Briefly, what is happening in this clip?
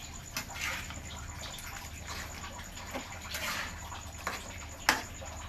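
A utensil stirring a thick meat-and-potato stew in a metal pan.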